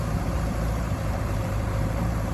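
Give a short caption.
Diesel engines of a JCB 3DX backhoe loader and a tipper truck running steadily while the backhoe loads soil into the truck's bed: a deep steady hum with a thin whine above it, swelling slightly now and then, and a few faint knocks.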